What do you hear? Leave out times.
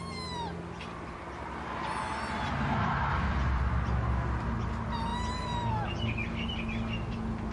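A kitten trapped under a plastic crate, meowing.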